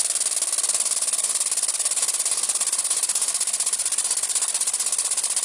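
Small single-cylinder experimental engine with a ball-valve inlet running steadily, its exhaust puffing out through a 1 mm hole instead of an exhaust valve: rapid, even hissing puffs, roughly ten a second.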